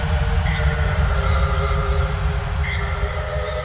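Closing soundtrack of a sports sponsor ad: a deep, steady rumble under a few held tones, with a short high tone sounding twice, slowly dying away.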